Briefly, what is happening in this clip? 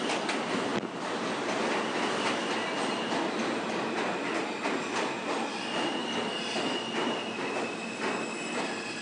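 New York City Subway train pulling into an underground station, its wheels clacking over rail joints under a dense rumble.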